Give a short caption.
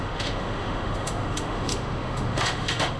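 Street background noise.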